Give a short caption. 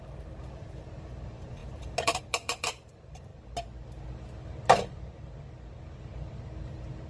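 A metal food can knocking against the rim of a ceramic slow-cooker crock as canned corn is shaken out of it.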